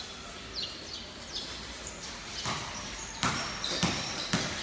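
Basketball bouncing on a hard court floor: four sharp bounces about half a second apart in the second half.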